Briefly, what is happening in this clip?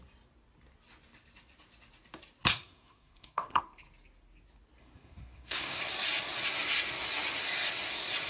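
MDF skirting-board pieces handled and set down, giving scattered sharp knocks.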